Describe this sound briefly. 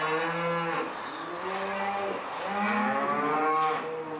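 Beef cattle bellowing over one another, many overlapping drawn-out calls rising and falling in pitch: cows calling out after being separated from their calves.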